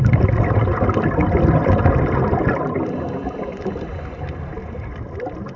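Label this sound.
bubbles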